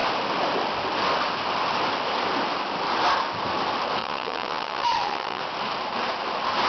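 Plastic ball-pit balls clattering and rattling without a break as children scramble through them, with fine clicks of ball against ball.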